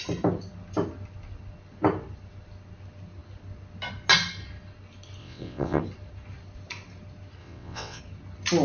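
A metal fork and spoon clinking and scraping on a ceramic plate of fried kway teow while it is eaten: a string of separate clinks, the loudest about four and a half seconds in.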